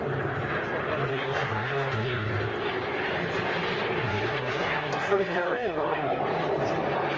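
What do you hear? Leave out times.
Jet engines of the Frecce Tricolori's Aermacchi MB-339 display jets flying overhead, a loud continuous rumble that holds steady throughout, with voices in the background.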